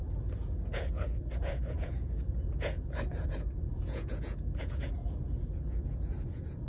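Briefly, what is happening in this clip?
Pencil scratching on paper in quick sketching and hatching strokes, many short strokes with brief pauses between them, over a steady low hum.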